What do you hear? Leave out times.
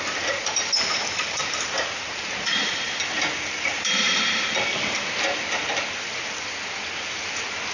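Scattered metal clinks and knocks of hand tools against escalator step and chain parts.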